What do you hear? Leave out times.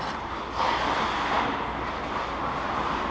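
Ice hockey rink ambience: a steady rushing noise with scattered sharp clacks of sticks and puck from the play.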